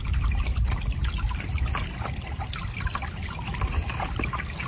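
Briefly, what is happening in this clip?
Shallow river water trickling over rounded cobbles, with uneven low gusts of wind buffeting the microphone now and then.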